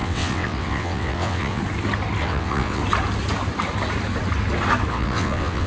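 Several dogs lapping milk and eating roti from steel bowls: scattered small wet laps and bowl clicks over a steady low hum.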